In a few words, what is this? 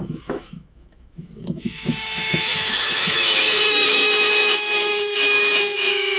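drill press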